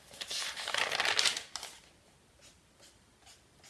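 Paper crinkling and crackling as a page is folded and creased, lasting about a second and a half, followed by a few faint paper rustles.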